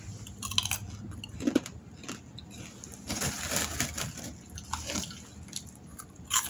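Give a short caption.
Popcorn being chewed close to the microphone: irregular crunches and crackles, with longer rustling stretches a few times as a hand reaches into the plastic popcorn bag.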